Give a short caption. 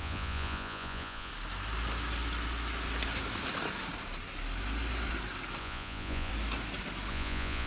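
Jeep Gladiator's engine running at low revs as it crawls through deep mud ruts, with its pitch stepping up and down.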